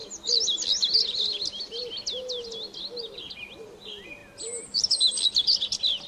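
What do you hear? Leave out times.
A male common blackbird sings phrase after phrase with short pauses between them.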